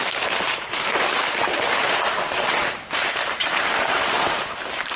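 Rustling and crinkling of fabric and a plastic zip-top bag being handled, with a spare set of clothes being packed into a school bag, in a string of short irregular scuffs.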